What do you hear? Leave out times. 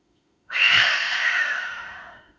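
A woman's forceful lion's-breath exhale through the open mouth.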